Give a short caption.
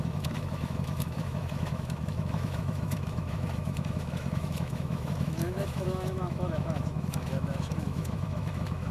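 A boat's motor runs at a steady low speed, making a continuous, even low drone.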